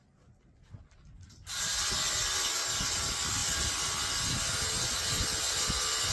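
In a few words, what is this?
power tool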